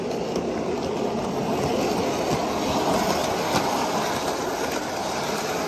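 G-scale electric model train, a Thomas the Tank Engine locomotive pulling coaches and open trucks, running on track laid on a wooden floor: a steady rumble of motor and rolling wheels with faint clicking of the wheels over the track.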